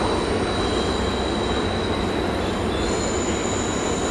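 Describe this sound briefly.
Long Canadian Pacific freight train rolling past, with a deep rumble and steady high-pitched wheel squeal.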